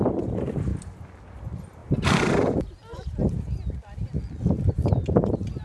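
Horses walking on arena dirt, with uneven hoof thuds, and one loud breathy burst a little over two seconds in.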